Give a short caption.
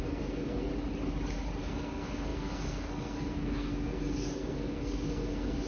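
Cabin sound of a 2002 Orion VII CNG transit bus standing with its engine running: a steady engine drone with a constant hum over a low rumble, even in loudness throughout.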